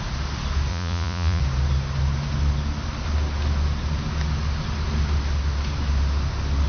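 Steady low rumble of outdoor city ambience, with an even background hiss and no distinct events.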